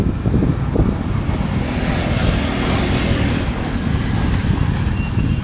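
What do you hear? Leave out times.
Wind buffeting the microphone of a camera moving along a bike path, over a background of passing road traffic.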